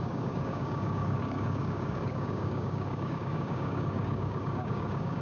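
Excavator's diesel engine idling steadily, with a thin steady whine over the low engine sound.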